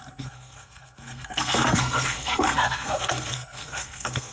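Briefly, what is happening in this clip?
A dog panting while it shoves and carries a plastic bucket, the bucket knocking and scraping on the ground in bursts.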